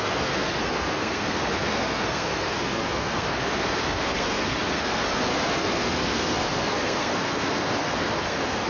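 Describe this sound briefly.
Ocean surf washing onto a sandy beach: a steady, even rush of breaking waves with no distinct crashes standing out.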